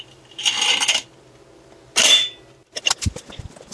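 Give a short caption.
Harbor Freight Badland 2500 winch's clutch being re-engaged.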